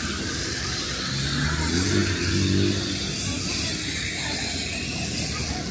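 A car drives past on a wet street, its engine swelling to a peak about two seconds in and then fading, over a steady hiss of rain and wet road.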